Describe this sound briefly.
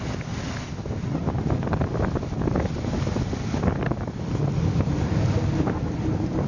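Strong wind buffeting the microphone on an exposed quay.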